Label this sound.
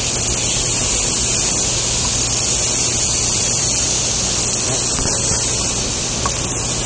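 insect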